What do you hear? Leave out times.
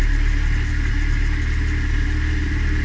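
Mariner outboard motor on a small cabin cruiser running at a constant speed under way, an even drone that holds the same pitch throughout.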